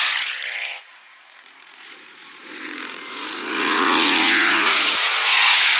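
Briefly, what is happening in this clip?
Supermotard motorcycle engines revving hard as bikes race past.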